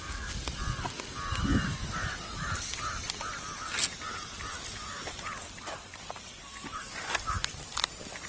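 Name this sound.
bird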